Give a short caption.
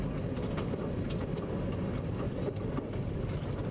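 In-cabin sound of a rally car with a BMW 3.0-litre turbodiesel engine being driven hard on a gravel road. The engine's pitch repeatedly climbs and drops as the sequential gearbox shifts, over loud road and gravel noise.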